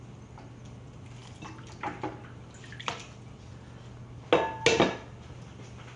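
Plastic cutting board set down over a glass bowl of water, clattering twice against the rim with a brief glassy ring, about four seconds in. Before it come a few lighter knocks and small splashes of water.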